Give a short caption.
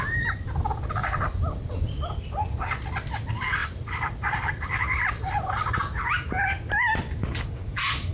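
Wild birds calling, credited to a lyrebird and cockatoos: a busy, varied run of chirps, whistles, sharp clicks and squawks over a faint low hum.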